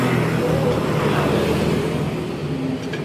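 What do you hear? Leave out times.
A motor vehicle's engine running, with the pitch rising and falling.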